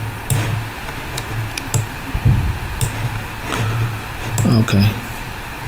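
A handful of separate clicks from a computer mouse and keyboard, roughly a second apart, over a low steady hum.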